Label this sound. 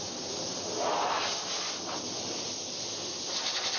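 air blow gun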